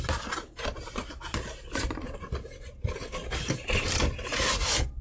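Handling of figure packaging and its inner paperboard: scattered small clicks and scrapes, then a longer rubbing scrape about three and a half seconds in.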